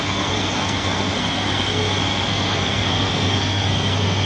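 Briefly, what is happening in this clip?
Steady cockpit drone of an ATR 72-600 in descent: the low hum of its twin Pratt & Whitney PW127 turboprops and propellers.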